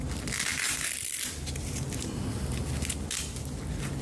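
Hook-and-loop straps on dog shoes being pulled open: a rasping rip about half a second in, lasting most of a second, followed by a few softer rustles and clicks as the shoes are handled.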